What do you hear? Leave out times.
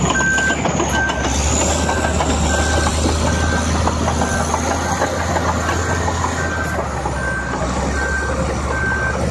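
Large crawler bulldozer running and moving on its tracks.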